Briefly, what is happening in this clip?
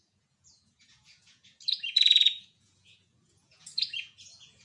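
A caged female prenjak kepala merah (ashy tailorbird) calling: loud, sharp, high chirps in quick groups of a few notes with short pauses between.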